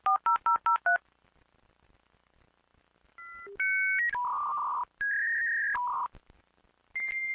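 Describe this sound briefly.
Dial-up modem connecting.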